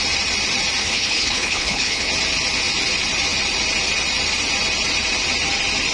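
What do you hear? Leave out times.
Sawmill band saw running steadily: a continuous, even hiss with a faint hum underneath.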